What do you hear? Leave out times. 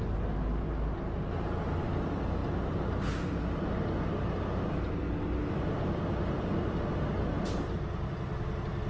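Semi-truck diesel engine running at low speed, heard from inside the cab.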